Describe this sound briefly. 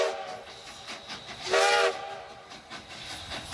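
Steam whistle of a 2-8-0 Consolidation steam locomotive, Nevada Northern No. 93: one long blast.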